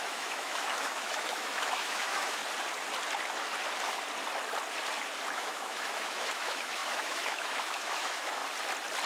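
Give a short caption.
Water lapping and splashing against a surface, with rain falling: a steady, dense wash of water noise with many small splashes through it.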